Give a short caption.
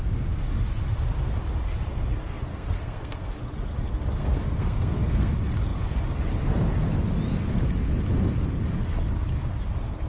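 Wind rushing over the microphone of a camera riding on a moving bicycle, with a few sharp clicks along the way.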